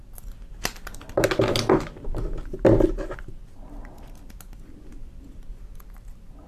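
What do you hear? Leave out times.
Lock pick working the pins of a Master Lock Pro Series 6835 padlock held under a tension wrench: faint, scattered small metal clicks.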